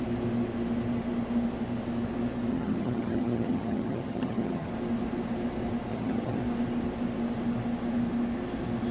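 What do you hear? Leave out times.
Steady hum of a running vertical lathe and shop machinery: an even drone with a low humming tone that holds constant throughout.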